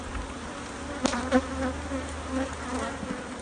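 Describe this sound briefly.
Honeybees buzzing around an open hive, a steady hum, with a few short wooden clicks and knocks as hive frames are shifted and lifted in the box.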